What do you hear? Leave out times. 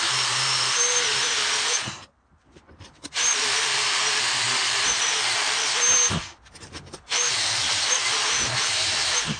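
Electric angle grinder running under load against a cast-iron vise body, a dense grinding noise over a steady motor whine.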